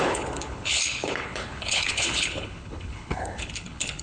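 Light clicks and clinks of small plastic and metal parts handled against a metal tube leg while fitting a table tennis table's gravity lock: a sharp click at the start, then scattered short clicks and rattles.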